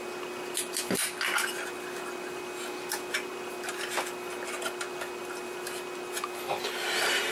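Light metallic clicks and clinks of hands handling the copper-plated metal chassis of an old TV booster. A cluster comes about a half to one and a half seconds in, then a few fainter ones, over a faint steady hum.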